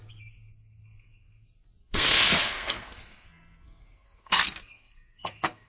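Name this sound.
rifle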